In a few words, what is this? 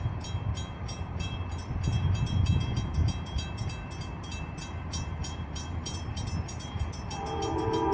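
train horn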